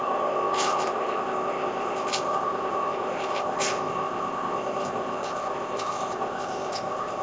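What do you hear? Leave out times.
Steady machine hum, with scattered sharp metallic clicks and taps as steel bars are handled and set in a welding jig.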